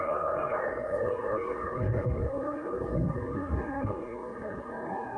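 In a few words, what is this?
siren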